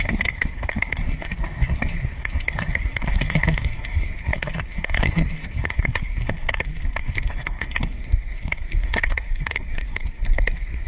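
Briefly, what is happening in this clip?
Mountain bike riding fast over a dirt singletrack: wind rumbling on the microphone, tyres running on dirt, and frequent knocks and rattles as the bike hits bumps.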